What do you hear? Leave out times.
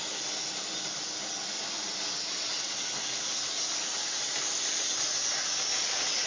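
Vintage Märklin H0 model train running on its track: a steady whirring hiss of motor and wheels, with a faint steady hum underneath.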